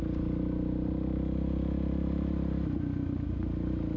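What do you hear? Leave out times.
2016 Suzuki DRZ400SM's single-cylinder four-stroke engine running at a steady speed while the bike cruises down a gravel road. A few brief sharp clicks break through.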